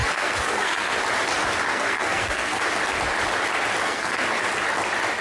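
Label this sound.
applause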